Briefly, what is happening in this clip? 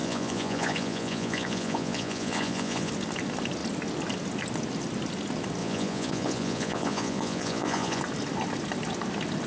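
Oil frying in a small pot on a portable gas camping stove: a steady sizzle with frequent irregular sharp pops and spatters.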